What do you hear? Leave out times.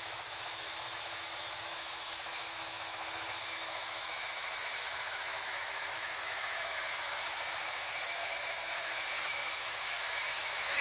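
Sawmill band saw running and ripping through a large rain tree log, a steady loud hiss of blade in wood over a faint motor hum.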